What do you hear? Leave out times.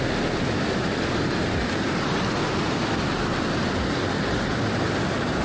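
Mountain river rushing over rocks, a loud, steady wash of water noise.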